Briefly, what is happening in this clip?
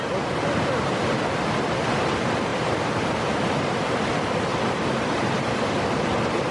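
A mountain river rushing over rocks and small falls.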